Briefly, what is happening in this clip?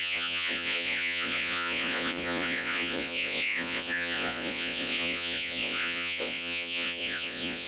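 A large flock of young chickens calling continuously, a dense chatter of short high cheeps and clucks.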